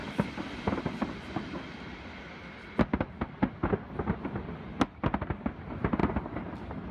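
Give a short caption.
Fireworks going off in a steady run of bangs and crackle.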